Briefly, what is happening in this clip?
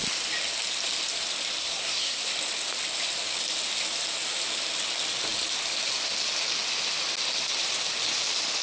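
Heavy rain pouring down steadily, pattering on corrugated roof sheets and wet ground in a continuous hiss.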